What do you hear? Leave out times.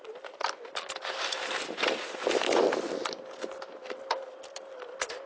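Plastic trash bags of construction waste crinkling and rustling as they are handled and tossed into a dump trailer, with scattered sharp knocks and clatter of debris. A faint steady hum runs underneath.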